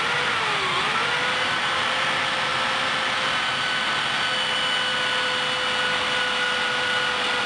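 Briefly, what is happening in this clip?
Makeshift electric belt sander (a converted angle sander) switching on and running with a steady motor whine, its belt grinding the tarnish off a hardened steel knife blade.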